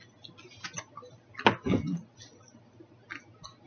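Quaker Chewy granola bars being handled and eaten: a few scattered sharp clicks and crackles, the loudest about one and a half seconds in, with a small cluster near the end.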